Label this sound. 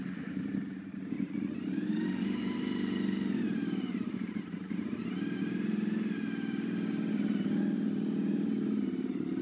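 motorcycle engine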